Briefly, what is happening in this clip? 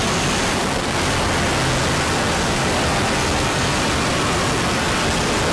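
Dozens of video soundtracks playing over one another at once, merged into a loud, distorted, steady wall of noise in which no single sound stands out.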